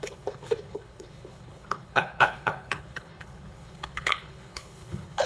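A man laughing in short, breathy bursts, with the crackle of a plastic margarine sachet being shaken in his hand.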